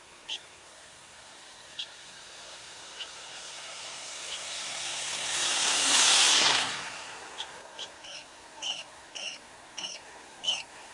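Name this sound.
RC airplane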